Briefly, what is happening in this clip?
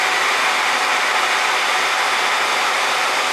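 Loud, steady rushing of air from a blower fan, which the uploader takes for the station's blower and calls quite loud noise.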